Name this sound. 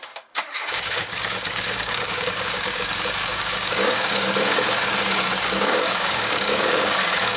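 car engine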